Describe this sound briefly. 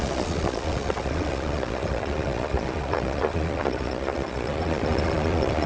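Steady road noise of a moving car heard from inside the cabin, mostly a low hum from the engine and tyres with a faint hiss above it.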